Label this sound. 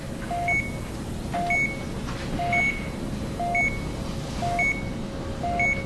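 patient monitor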